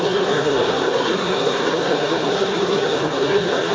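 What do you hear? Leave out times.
Handheld gas blowtorch burning loudly and steadily as it heats a steel blade cut from an old handsaw, the heating before a water quench.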